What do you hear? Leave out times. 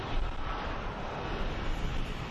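Airbus A320-232 on final approach, its two IAE V2500 turbofans giving a steady, loud jet rush with a heavy low rumble as it descends toward the runway.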